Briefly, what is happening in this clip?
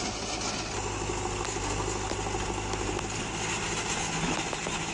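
Diesel engines of a JCB 3DX backhoe loader and a farm tractor running steadily at low revs, a constant low hum with a few light knocks.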